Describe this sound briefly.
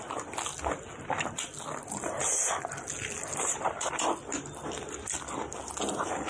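Close-up wet chewing and lip-smacking of a mouthful of pork and rice, eaten by hand.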